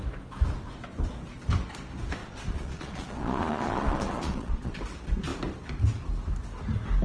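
Footsteps thudding irregularly on a hard floor as people walk, mixed with bumps from a handheld camera; a brief rush of noise comes about halfway through.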